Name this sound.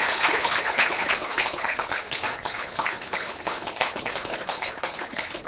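applause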